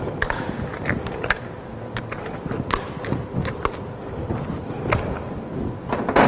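Scattered knocks and clinks of metal pipe fittings and tools being handled on a workbench, with a louder clatter near the end.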